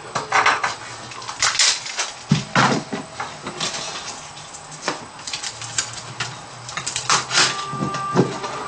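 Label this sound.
electric screwdriver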